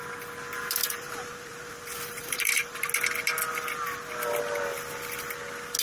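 Ignition switch and its wires with crimp connectors being handled and fitted back into a Ferguson TO-20 tractor's dash: scattered light metallic clicks and rattles, the sharpest a little after a second in and near the end. A faint steady hum sits underneath.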